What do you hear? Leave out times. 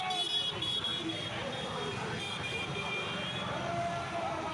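A convoy of motorcycles, scooters and cars passing close by on a road, their engines running, amid people's voices in the roadside crowd.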